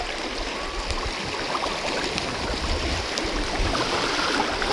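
Shallow river current flowing steadily, with a few faint ticks.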